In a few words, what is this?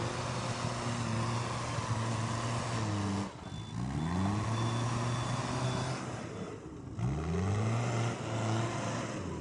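backhoe loader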